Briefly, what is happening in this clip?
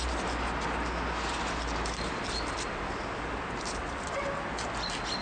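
Short scratchy strokes of hand-held abrasive paper on the steel of a shotgun's action, smoothing a fresh soft-solder braze.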